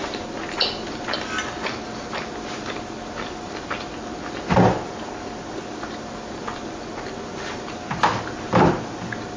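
Close-miked chewing of a mouthful of pasta with small mouth clicks. About four and a half seconds in comes a sharp clack, the metal fork set down in an enamelled cast-iron pot, and two softer knocks follow near the end.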